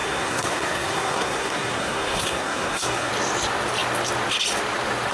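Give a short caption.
Mud crab being picked apart and eaten by hand: a few short, sharp crackles and clicks of crab shell cracking and crunching.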